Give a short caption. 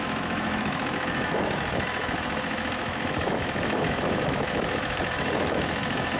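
A vehicle's engine running steadily as it drives along a farm path.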